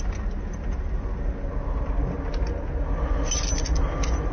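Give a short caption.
A bunch of car keys jingling on their ring as they are handled, in a few short clinking bursts.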